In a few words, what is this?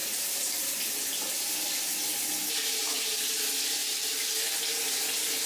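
shower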